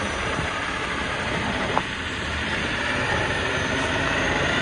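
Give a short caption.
Heavy diesel truck running as it drives past with tyres hissing on wet pavement, a steady low rumble. After a cut, scattered clanks and knocks and steady mechanical noise as the truck's hydraulic hook-lift tilts its bed back with the excavator on it.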